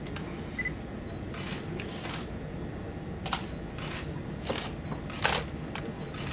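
Camera shutters clicking about nine times at irregular intervals as photographs are taken of a decoration being pinned on. A few faint short high beeps are mixed in.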